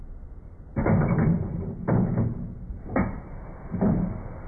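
Lionel 3665 Minuteman missile launcher car's roof doors being worked open and the missile raised: four sharp mechanical clunks about a second apart, each ringing briefly.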